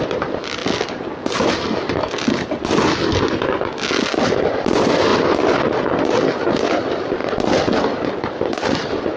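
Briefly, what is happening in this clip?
Many fireworks going off at once: a dense, continuous stream of bangs, pops and crackle from aerial shells and firecrackers, with no break.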